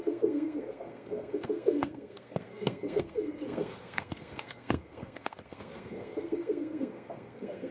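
Domestic pigeon cooing over and over, low bowing coos with a short pause midway. A few sharp knocks sound in the middle.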